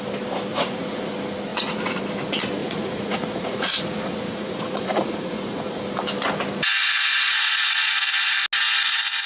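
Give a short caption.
A faint steady hum with a few light clicks from the idle lathe.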